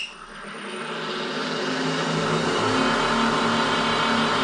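Union Graduate woodturning lathe's motor, fed by a variable frequency drive, spinning up from rest to full speed: a click, then a whirring hum that builds over about two seconds and then runs steady.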